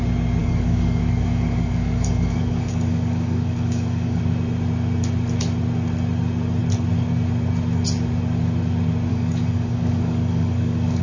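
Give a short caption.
Steady mechanical hum made of several low tones.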